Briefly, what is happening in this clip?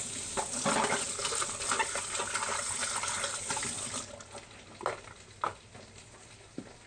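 Food frying in a metal pot, a steady high sizzle, as it is stirred with a spatula.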